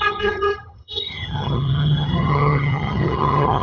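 Busy street traffic: a vehicle horn beeps three short times, then after a sudden break comes the steady low rumble of motorbike and scooter traffic.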